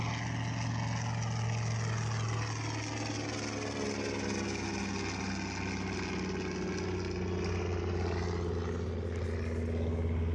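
Grumman TBM Avenger's Wright R-2600 radial engine at takeoff power as the plane climbs out and flies past, a steady drone whose pitch drops from about three seconds in as it goes by and away.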